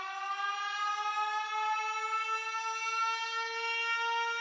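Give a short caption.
A siren winds up.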